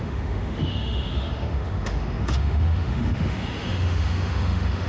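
City street traffic: a steady heavy low rumble of passing motor vehicles, with a brief high-pitched whine about a second in and two sharp clicks around halfway.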